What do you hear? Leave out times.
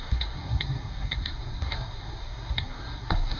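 iPad on-screen keyboard clicking as a name is typed: about a dozen short, faint, high ticks at an uneven typing pace.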